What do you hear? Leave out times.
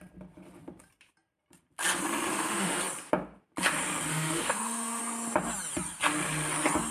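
A few clicks and knocks of handling.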